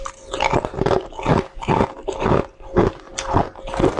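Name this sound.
ice chewing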